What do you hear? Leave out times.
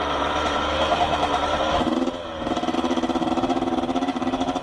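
Yamaha YZ80 two-stroke single-cylinder dirt bike engine running under way on a trail, the note rising and falling with the throttle.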